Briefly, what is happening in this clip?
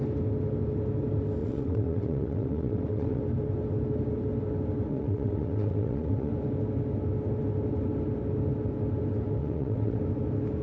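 Hydrofoil's engines running steadily, a loud constant drone with a steady hum on top, over the rush of the churning wake.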